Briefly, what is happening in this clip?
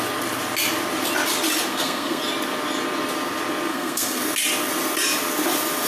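Metal cooking utensils (tongs, a ladle and a spoon) clinking and scraping against a stainless steel pot in scattered sharp knocks.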